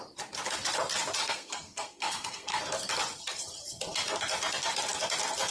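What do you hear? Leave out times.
Quick clicking and scraping of a utensil stirring against the wall and bottom of a small plastic measuring cup, a rapid patter of small ticks with brief pauses.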